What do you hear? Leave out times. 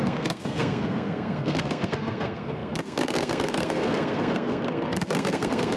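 Pirotecnia Caballer FX aerial fireworks.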